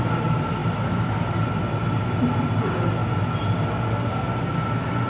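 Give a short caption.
A steady mechanical hum and rumble with a faint, constant high whine in it, unchanging throughout.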